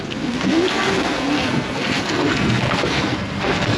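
Voices of a group of people chattering, no words clear, over a steady wash of water and boat noise around moored speedboats.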